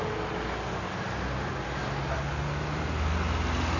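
Road traffic: a steady low vehicle engine rumble that grows louder in the last second or so.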